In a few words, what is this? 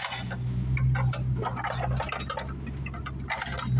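hydraulic breaker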